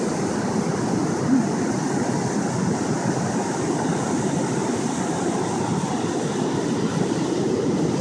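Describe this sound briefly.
Rogue River whitewater rushing over the rocks of Rainie Falls: a steady, unbroken rush of water.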